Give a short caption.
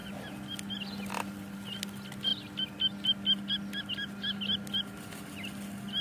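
Grey francolin chicks peeping: scattered thin, high chirps, a few sliding down in pitch.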